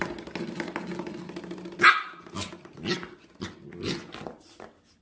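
Corgi puppy growling, then giving a series of short, sharp barks at a twanging spring door stopper, the loudest about one and a half seconds in.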